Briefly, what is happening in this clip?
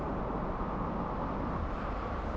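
Steady road and tyre noise of a car driving on a highway.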